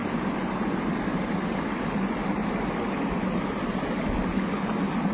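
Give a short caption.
Water spilling over a low concrete weir into a shallow channel, a steady, even rush.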